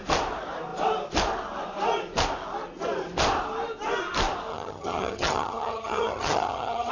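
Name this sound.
chest-beating crowd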